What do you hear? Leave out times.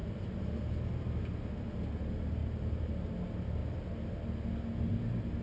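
Race car engine idling in the pits.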